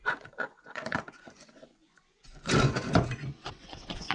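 Small metal parts and tools handled on a workbench: light clicks and clinks at first, then a louder stretch of clattering and rubbing from about two and a half seconds in.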